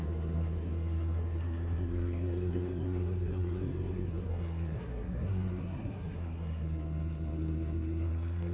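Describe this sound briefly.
Yamaha FJ1200's air-cooled inline-four engine running under way, its pitch rising and falling as the revs change.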